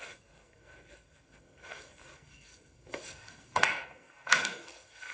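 A few soft rustles, then two sharp knocks about a second apart near the end, from makeup things being handled and set down.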